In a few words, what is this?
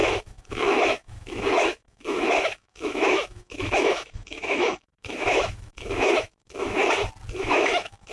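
fingernail scratching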